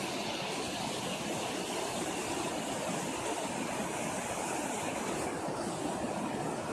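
Steady rushing of the Zanskar River's open, unfrozen water flowing alongside the ice.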